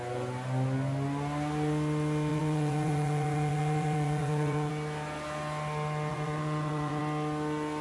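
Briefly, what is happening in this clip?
Wadkin RM 26-inch planer's 7.5 hp three-phase motor and cutterblock winding up to speed on a slow, hard start from a rotary phase converter.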